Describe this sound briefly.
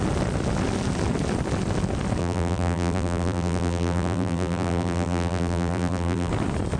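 Drone's electric motors and propellers running steadily as it hovers, heard from the onboard camera with heavy wind rush on the microphone.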